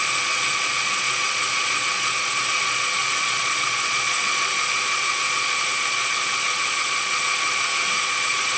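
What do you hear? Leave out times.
DeWalt 18V cordless drill running steadily with a tiny 1/16-inch bit, drilling a hole through a small metal pawl pin.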